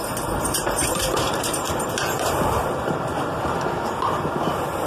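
A handful of light, scattered clicks and taps from a spoon against a ceramic mug of hot water as it pokes at the melting treat.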